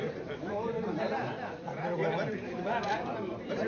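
Crowd chatter: several people talking at once, overlapping, with no single voice standing out.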